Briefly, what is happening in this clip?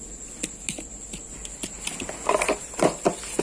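Scattered light knocks and taps.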